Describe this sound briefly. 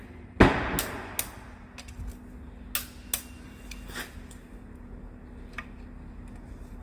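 Hand tools on an engine's sump bolts: sharp metal clicks at irregular intervals, typical of a torque wrench clicking off as the bolts are checked at 25 to 30 newton-metres.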